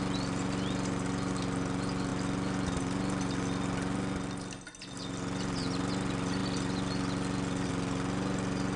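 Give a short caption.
Miniature DIY electric water pump switched on and running with a steady motor hum, water pouring from its tube.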